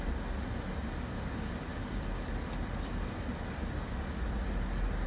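Steady low rumble of an idling car engine heard from inside the cabin, with a few faint clicks.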